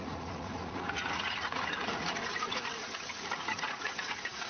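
A load of soil and broken stone sliding off a raised dump-truck bed: a rush of earth with many stones clattering and knocking. It builds from about a second in and is heaviest near the end.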